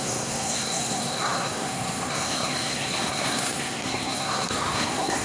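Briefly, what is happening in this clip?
Forest ambience.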